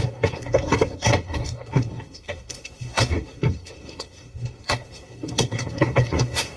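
Small metal parts and hand tools clattering and clinking as they are handled and rummaged through on a workbench, with a few sharper knocks, the loudest about three seconds in.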